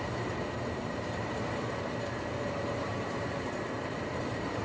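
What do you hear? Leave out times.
Package conveyor running.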